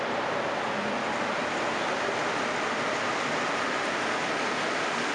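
Rubber-tyred Montreal Metro train running through the station, a steady, loud rushing noise with no breaks.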